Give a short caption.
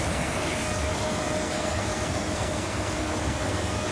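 Sugarcane harvester running steadily as it cuts and feeds standing cane.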